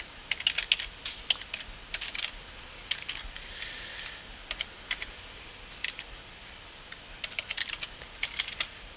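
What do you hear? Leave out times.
Computer keyboard keys clicking faintly in irregular runs as a web address is typed.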